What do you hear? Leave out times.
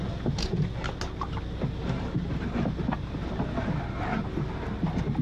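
Scuffling and irregular knocks and clatter as a man is shoved down into a sheet-metal compartment in a wooden boat, over a steady low hum.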